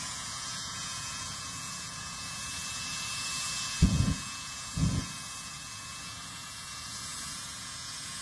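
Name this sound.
jet engine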